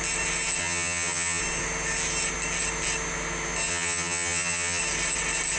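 Rotary engraving tool running steadily, its fine burr grinding lightly over wet crystal glass. The high grinding hiss breaks off briefly twice, near the start and about halfway through, as the burr lifts off the glass.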